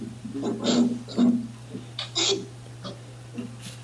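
Brief, faint voice sounds, unintelligible mumbles or breaths, in short bursts during the first half, over a steady low electrical hum.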